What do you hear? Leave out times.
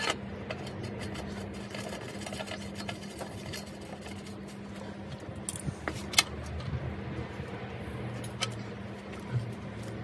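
Metal clicks and clinks as a cartridge bottom bracket is fitted and threaded by hand into a bicycle frame's bottom bracket shell.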